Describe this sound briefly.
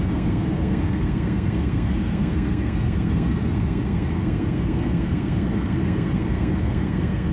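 Steady low rumble of a Boeing 757-200's engines and airflow, heard inside the passenger cabin at a window seat over the wing, as the jet descends on approach to land.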